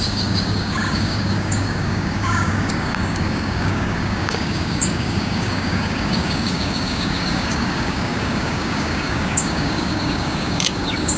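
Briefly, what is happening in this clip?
Outdoor background of birds chirping, with a high thin trill that breaks into a steady string of short pulses, over a low steady hiss. A few sharp clicks stand out.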